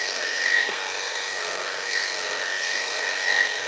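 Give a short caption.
Electric dog-grooming clippers running with a steady high whine while shaving down a standard poodle's coat.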